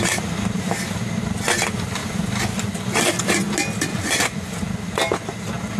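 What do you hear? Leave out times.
Canister gas stove burner running under a pot with a low, steady roar.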